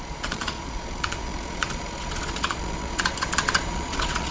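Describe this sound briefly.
Keystrokes on a mechanical keyboard.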